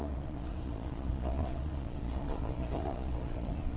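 Alstom metro train of Nanjing Metro Line 2 running at speed on an above-ground line, heard from inside the car: a steady low rumble with a steady hum and a few faint clicks from the wheels on the rails.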